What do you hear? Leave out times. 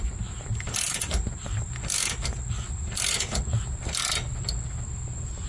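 Socket ratchet wrench turning the ball-joint nut on a Honda Accord's rear upper control arm.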